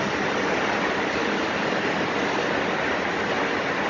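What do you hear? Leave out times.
Steady rushing noise of a bilevel commuter train rolling away along the tracks, blended with distant traffic hiss.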